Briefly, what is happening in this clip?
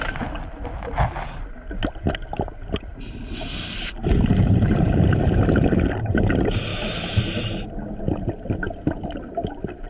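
A scuba diver breathing through a regulator, heard underwater.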